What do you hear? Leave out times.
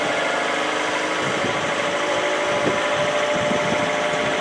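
Linde H45D diesel forklift running, its engine and hydraulics giving a steady machine sound with several whining tones while the mast raises and lowers the forks.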